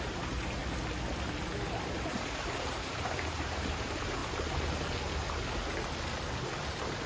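Water falling in thin streams from a roof edge and splashing into a pond below: a steady patter.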